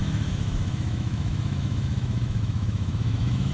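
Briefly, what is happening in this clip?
ATV engines running at trail speed, a steady low drone.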